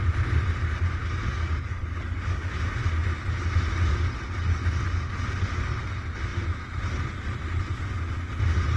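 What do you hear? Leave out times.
Motorcycle riding at cruising speed: a steady low engine rumble under heavy wind rush on the bike-mounted camera's microphone.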